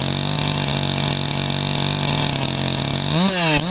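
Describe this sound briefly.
Makita/Dolmar PS-7900 79 cc two-stroke chainsaw. It revs down and idles.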